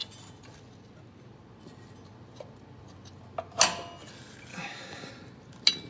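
Metal clinks and knocks from hands working the mower's PTO clutch bracket back into place, a few separate sharp clinks with short ringing, the loudest about three and a half seconds in and another near the end, with a brief scrape in between, over a steady low hum.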